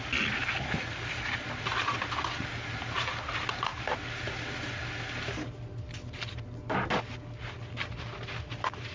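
Water running from a tap, with knocks and clatter of handling; the flow stops about five seconds in, and a few light knocks follow.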